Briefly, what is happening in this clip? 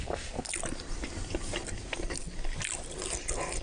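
Close-miked eating of a McDonald's breakfast sandwich: biting and chewing.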